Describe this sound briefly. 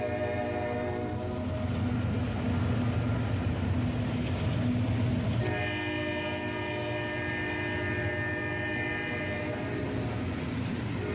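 Norfolk Southern freight train's lead GE C40-9W locomotive sounding its horn for a grade crossing in four blasts.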